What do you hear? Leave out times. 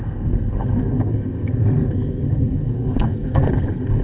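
Bicycle riding along a road, heard through a handlebar-mounted camera.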